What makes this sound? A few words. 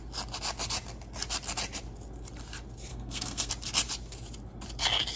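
sandpaper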